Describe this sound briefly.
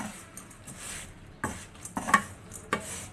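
Peanuts being stirred through hot salt in a kadai with a wire-mesh strainer: irregular scraping and rattling of the metal strainer against the pan as the nuts and salt are turned over.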